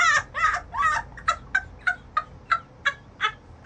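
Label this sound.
laughter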